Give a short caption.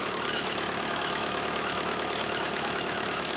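A 1955 International TD6 crawler's four-cylinder diesel engine running steadily as the crawler travels.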